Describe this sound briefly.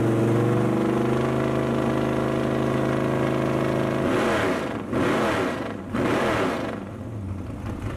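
V8 engine on a demo run stand idling.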